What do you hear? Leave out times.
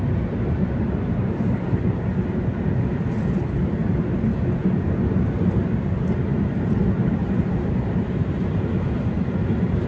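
Steady low rumble of tyre and engine noise heard inside a car cruising on a highway.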